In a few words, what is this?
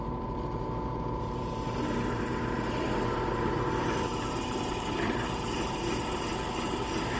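bench grinder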